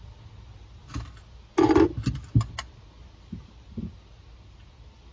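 Metal hand tools clattering and clinking: one loud jangling burst about two seconds in, followed by several sharp clicks and a couple of softer knocks.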